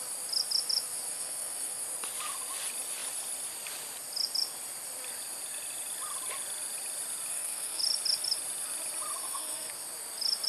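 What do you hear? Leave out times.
Steady high-pitched insect chorus.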